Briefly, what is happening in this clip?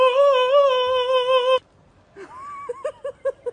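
A domestic cat purring close to the microphone, a low rumble that swells and fades with its breaths.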